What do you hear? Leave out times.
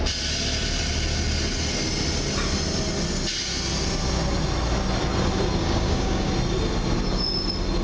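Interior running noise of a Volvo B7TL double-decker bus under way: the six-cylinder diesel and its engine cooling fan making the whining, vacuum-cleaner-like "hoover" sound typical of this model.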